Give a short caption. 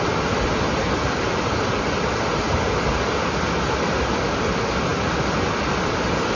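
A creek swollen with snowmelt pouring over a low rocky cascade, with white water rushing steadily and evenly.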